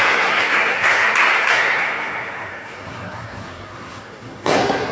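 Spectators applauding after a table tennis point, the clapping fading out over the first two or three seconds; a sudden loud burst of noise near the end.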